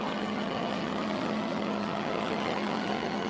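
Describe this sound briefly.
Heavy diesel engine of a landfill bulldozer running under load.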